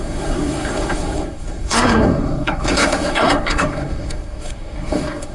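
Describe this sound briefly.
Band sawmill blade being worked by hand onto its band wheel.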